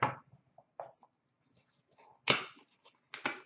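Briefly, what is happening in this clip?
A metal Upper Deck The Cup hockey card tin being handled, its lid opened and its contents taken out: irregular rustling, scraping and knocks.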